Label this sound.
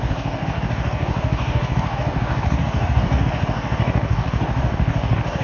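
motorcycle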